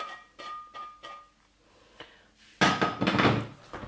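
Frying pan being emptied with a kitchen utensil: several light knocks on the pan, each with a short ringing tone, in the first second and a half, then a louder clatter about three seconds in.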